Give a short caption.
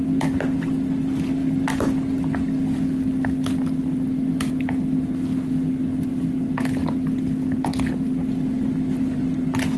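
Spoon clicking and tapping against the bowl while a glass noodle salad is tossed.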